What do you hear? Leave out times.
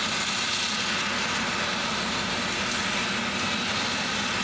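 Claas Jaguar 970 forage harvester chopping maize, its MAN V8 engine running steadily under load, with the tractor pulling the trailer alongside.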